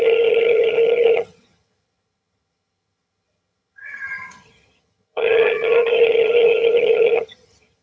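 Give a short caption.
Telephone ringback tone on an outgoing call.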